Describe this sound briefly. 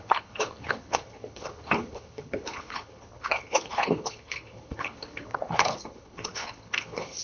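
A person chewing and crunching Korean spring vegetable side dishes (namul and blanched greens).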